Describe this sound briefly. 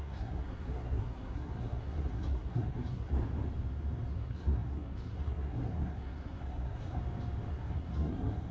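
Hitachi AT100 electric multiple unit of Bangkok's SRT Red Line running toward its terminal, heard from inside the passenger car: a steady low rumble.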